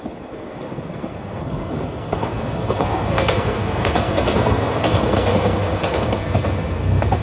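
Three-car JR Shikoku 2700 series diesel express train passing close by. Its engine drone and wheel rumble build up, then peak as the cars go past, with sharp clicks of the wheels over rail joints.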